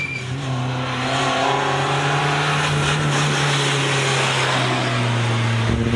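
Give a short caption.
Citroën C2 R2 Max rally car's four-cylinder engine revving hard, its pitch climbing and dropping again and again through gear changes.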